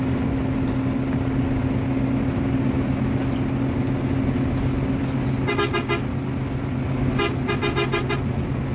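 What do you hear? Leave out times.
Coach engine running steadily at speed, heard from the front of the cab.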